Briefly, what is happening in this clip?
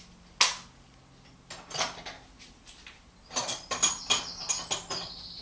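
Metal hand tools clinking and clicking, a socket and ratchet being handled.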